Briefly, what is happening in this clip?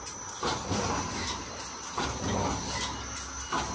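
Automatic welded wire mesh welding machine running in its production cycle.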